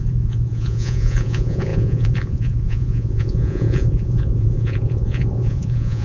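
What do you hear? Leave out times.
A person chewing food, with a plastic fork clicking and scraping in a plastic takeout bowl, over a steady low hum.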